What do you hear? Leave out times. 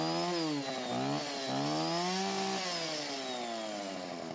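Stihl 041 chainsaw's 61 cc two-stroke engine running just after a pull start.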